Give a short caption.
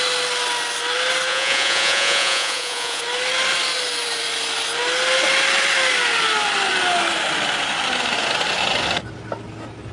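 Angle grinder with an abrasive disc grinding a steel blade: the motor whines steadily, its pitch dipping each time the disc bears on the steel.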